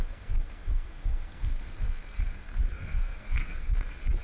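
Spinning reel being cranked while playing a hooked carp, heard as a steady run of dull low thumps, about three a second. A faint high whine comes in about one and a half seconds in, with one sharp click near the end.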